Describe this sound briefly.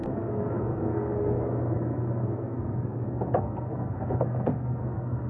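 Steady low hum.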